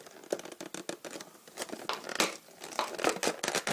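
Clear plastic packaging crinkling and crackling as hands pry and pull it open, in irregular sharp crackles that get louder in the last second or so.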